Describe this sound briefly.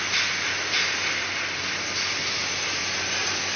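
Steady din of a steel fabrication shop floor: a broad rushing noise over a low electrical hum.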